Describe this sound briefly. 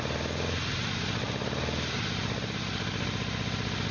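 Rover V8 engine running on an engine stand just after start-up, loud and steady at idle.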